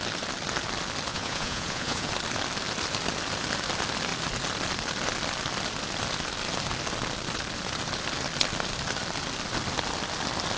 Soundscapes > Nature
Desolation Wilderness - Rain and Thunder - In Tent
Rain and thunder while backpacking in Desolation Wilderness, near Lake Tahoe. This is recorded from underneath our tent, around midnight.
Rain, Thunderstorm, Wilderness, Storm, Weather, Lightning, Thunder